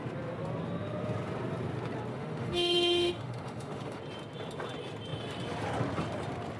Police Colony, Sector, Rama Krishna Puram, New Delhi, Delhi, India - 05 Horny TukTuk
Recording from inside a TukTuk - regular ride on a busy street.
Zoom H2n + Soundman OKM